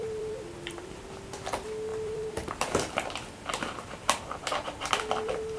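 A woman humming long held notes that step between a few close pitches. In the second half, a cluster of sharp crackles and clicks sounds over and between the notes.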